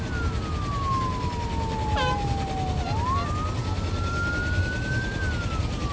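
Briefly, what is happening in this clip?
Motor-driven siren wailing: a single tone winds up quickly.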